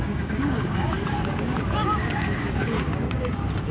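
Distant, indistinct voices of several people over steady outdoor background noise.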